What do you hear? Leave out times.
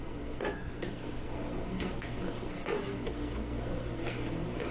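Plastic spatula scraping thick macaron meringue out of a metal mixing bowl, with a handful of sharp knocks and clinks of spatula and bowl rims against stainless steel, over a steady low hum.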